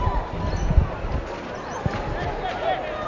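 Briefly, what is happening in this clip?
Pitch-side sound of a football match: players' faint distant calls over a low ambient rumble, with a few dull thuds of the ball being kicked.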